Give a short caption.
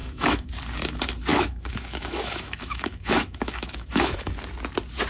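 Hands kneading, stretching and poking a thick, inflated clay snow-butter slime: irregular sticky clicks and crackles, with pops from trapped air pockets.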